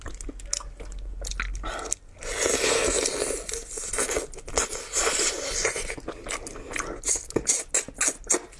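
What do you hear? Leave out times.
Close-miked eating of raw spicy marinated shrimp: many sharp crunches and bites into the shells with wet chewing, broken several times by longer wet sucking sounds.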